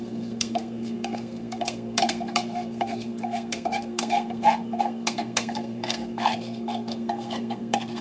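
A utensil scraping and clicking against the inside of a glass container in quick repeated strokes as thick chocolate cake batter is scraped out into a dish, over a steady low hum.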